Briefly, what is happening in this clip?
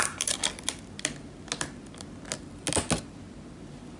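Paper lid of an instant yakisoba cup being handled and torn: scattered rustles, crinkles and sharp clicks with quiet gaps between.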